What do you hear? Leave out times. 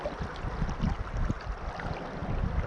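Shallow river running and rippling over stones, with gusty wind buffeting the microphone.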